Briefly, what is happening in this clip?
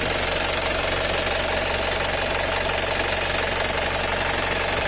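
Swaraj Mazda truck diesel engine running steadily with its rocker cover off, the exposed rocker arms and valves clicking and clattering over the engine's knock.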